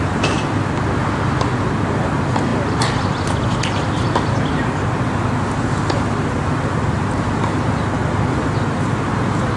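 Steady outdoor background noise at tennis courts, with a low hum and a few scattered sharp clicks and knocks.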